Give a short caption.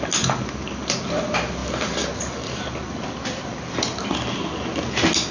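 Close, quiet chewing of crisp fried momos, with a few short clicks of forks against steel plates scattered through.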